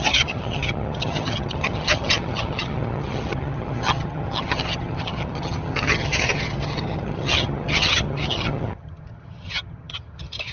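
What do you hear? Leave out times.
Steel pointing trowel scraping wet mortar into the joints between fieldstone veneer stones, a run of short, irregular scrapes.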